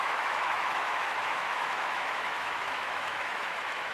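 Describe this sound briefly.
Crowd applause: a steady, dense patter of many hands clapping.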